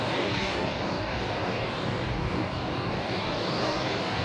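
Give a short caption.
Airliner jet engines running.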